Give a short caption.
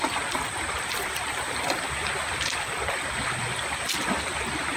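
Cast net being worked over a plastic bucket of minnows beside a shallow stream.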